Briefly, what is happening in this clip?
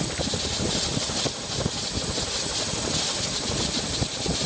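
Turbine helicopter running on the pad with its main rotor turning: a steady rushing engine and rotor noise with a thin, constant high whine.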